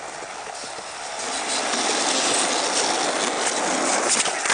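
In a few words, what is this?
skateboard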